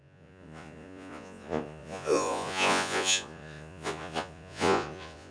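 A large log being handled on a wood lathe: a series of knocks and bumps, the loudest about four and a half seconds in, over a steady low hum.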